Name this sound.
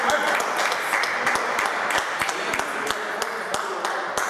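table tennis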